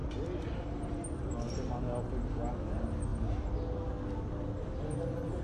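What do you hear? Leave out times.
Indistinct voices of passers-by in a busy pedestrian street, over the steady low rumble of a bicycle rolling across stone paving.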